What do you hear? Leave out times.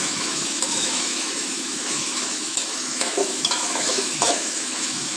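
Diced chicken, onion and chopped tomato sizzling in oil in a metal pan.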